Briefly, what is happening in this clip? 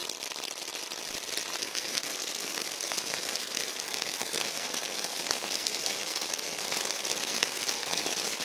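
Anar (flower-pot fountain firework) burning.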